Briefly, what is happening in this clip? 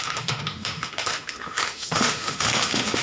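White plastic courier mailer bags crinkling and rustling as hands lift, slide and smooth them flat, in an irregular string of crackles.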